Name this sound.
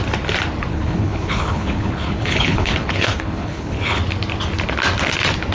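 snack bag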